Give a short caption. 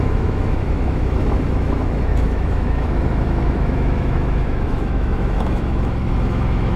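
Ducati Multistrada motorcycle engine running steadily while riding at moderate speed on a gravel road. Its pitch shifts only slightly over a constant rush of wind and road noise.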